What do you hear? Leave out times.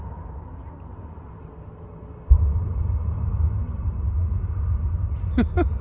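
Distant airshow pyrotechnics and jet truck.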